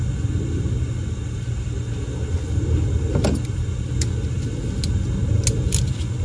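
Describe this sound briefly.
A steady low hum with a few light, sharp metallic clicks and taps from hand work on the engine's valvetrain, spaced irregularly.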